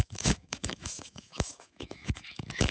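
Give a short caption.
Toy packaging handled right against the microphone: irregular crackles, scrapes and knocks of the box and wrapping.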